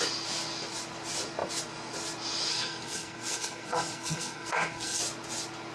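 Brush rubbing in a quick run of short strokes, about two or three a second, with two sharp knocks about three and a half and four and a half seconds in, the second the loudest.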